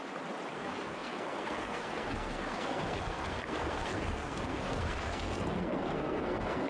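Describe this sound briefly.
Rushing white water of river rapids, with waves splashing around a sea kayak's bow and wind on the microphone.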